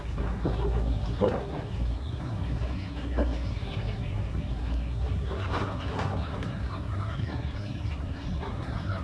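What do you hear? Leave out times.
Rhode Island Red chickens clucking in short, scattered calls over a low, steady rumble.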